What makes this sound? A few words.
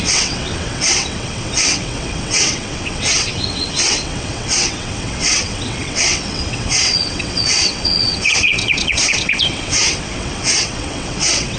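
breathing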